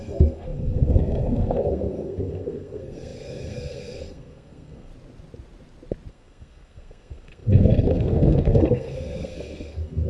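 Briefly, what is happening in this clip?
A scuba diver breathing underwater, heard through the camera housing.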